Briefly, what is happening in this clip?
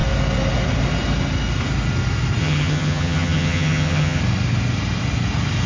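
Electric rotary car polisher running steadily, its foam pad buffing car body paint, with small shifts in the motor's pitch as it is pressed and moved over the panel.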